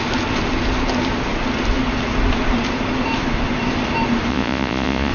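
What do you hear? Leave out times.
Passenger train of couchette coaches rolling slowly past on the station track.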